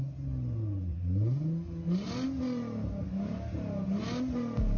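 Car exhaust as the engine is revved several times, the pitch rising and falling with each blip of the throttle.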